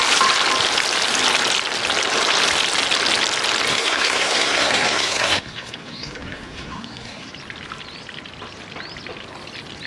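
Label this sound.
frying oil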